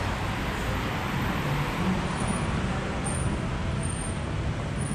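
Street traffic: vehicles passing in a steady wash of engine and tyre noise.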